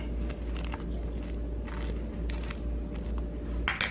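Soft rustling and light scraping as a fork presses filling into a tortilla wrap on a plate, then two sharp metal clinks near the end as the fork is set down on the countertop.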